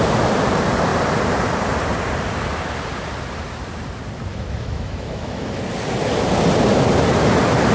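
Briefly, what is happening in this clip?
Ocean surf: waves rushing in and washing back.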